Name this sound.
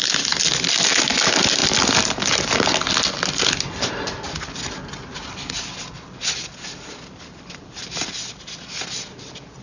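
card pack wrapper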